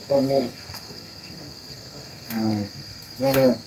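Steady high-pitched chirring of insects throughout. Three short snatches of quiet talk break in: one near the start, one about halfway and one near the end.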